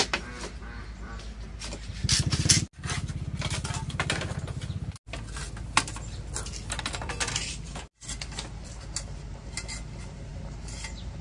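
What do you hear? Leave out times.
A billhook blade splitting and shaving thin bamboo strips by hand: irregular short scraping strokes and light clicks and taps of the bamboo.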